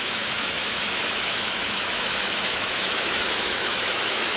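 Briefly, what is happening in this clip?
HO scale model freight trains running on sectional track: a steady rushing hiss of many small wheels rolling on the rails.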